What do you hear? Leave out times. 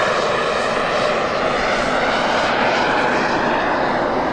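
A giant-scale RC Fiat G91 model jet's EvoJet 220 turbine runs as the jet flies past, a rushing turbine whine with a flanging sweep.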